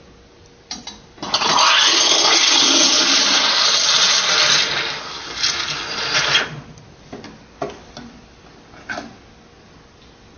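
Espresso machine steam wand hissing loudly as it steams milk in a stainless steel pitcher, starting about one and a half seconds in and fading out about five seconds later. A few light clicks and knocks follow.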